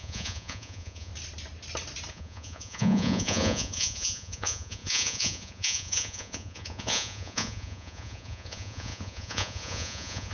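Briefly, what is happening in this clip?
Hand tools clicking and clinking on metal bolts under a car: scattered sharp ticks and taps.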